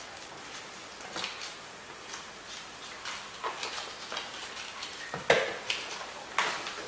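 A quiet room with a few faint, scattered rustles and soft clicks: a small folded paper slip being unfolded by hand.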